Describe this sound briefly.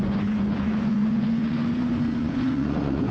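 Honda CBR1000 sport bike's inline-four engine running under way.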